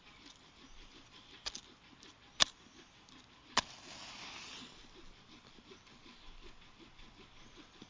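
A match struck three times; the third strike catches and flares with a short hiss.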